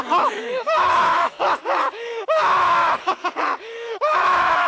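A man laughing hard, in high-pitched, rapid peals with breathy stretches between them.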